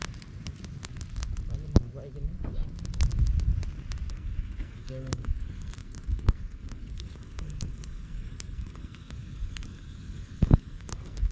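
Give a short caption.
Small open wood fire crackling, with scattered sharp pops, under mantis shrimp grilling on green-stick skewers.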